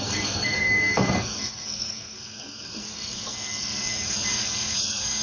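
Compressed air hissing steadily through the hose, regulator and fittings of a wax slabbing plate being pressure-tested at 90 psi, with a steady high whine. A short knock comes about a second in, after which the low hum drops away and a higher-pitched hiss takes over.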